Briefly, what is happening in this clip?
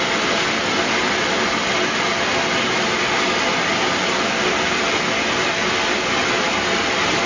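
Steady rushing noise of a 1925 Baldwin steam train running along, heard from an open-sided passenger car just behind the locomotive.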